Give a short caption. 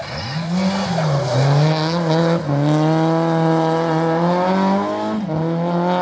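Rally car engines revving hard through a tight junction: the pitch climbs and drops again and again with each gear change, lift and braking.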